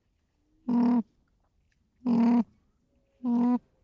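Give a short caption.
An animal call.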